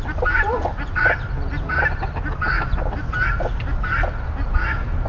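Guinea fowl calling: a steady series of short, harsh calls, about three every two seconds.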